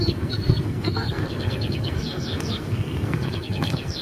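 A small songbird singing: a few high falling whistled notes about two a second, then quick runs of short notes mixed with steeper falling notes, over a low rumbling background noise.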